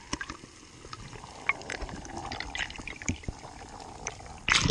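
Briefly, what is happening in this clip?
Underwater sound picked up by a diver's camera: a constant scatter of sharp clicks and crackles, with a few louder gurgling rushes of water and bubbles.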